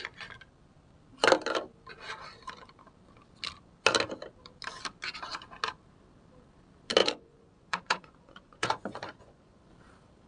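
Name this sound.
pouring water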